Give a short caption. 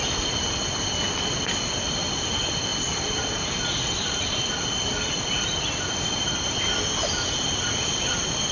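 Steady insect drone at several high pitches.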